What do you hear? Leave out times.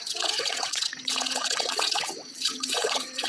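Muscovy ducks dabbling and drinking at a water basin.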